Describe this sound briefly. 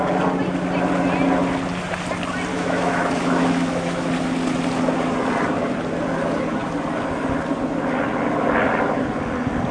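A young German shepherd splashing and wading through a shallow river as it fetches a stick.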